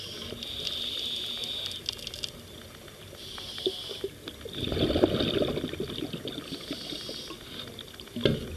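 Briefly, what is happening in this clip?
Scuba breathing through a regulator underwater.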